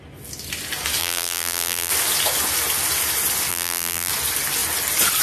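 Whole masala-marinated pomfret sizzling as it goes into hot oil in a frying pan. The sizzle starts about half a second in and builds within a second to a steady hiss.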